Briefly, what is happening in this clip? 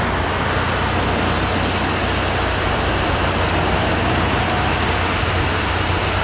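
Steady rumble of road vehicles waiting and running at a closed level crossing.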